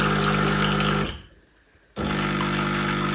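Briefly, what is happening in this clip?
De'Longhi espresso machine's pump running in a descaling cycle.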